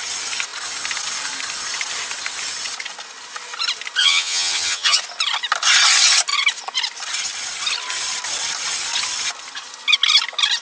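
100-grit sandpaper rubbed by hand along the rounded edge of a mahogany plank, in uneven short strokes with a few sharper, higher scrapes.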